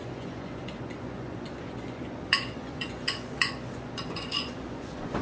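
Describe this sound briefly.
Metal spoon clinking against a ceramic bowl.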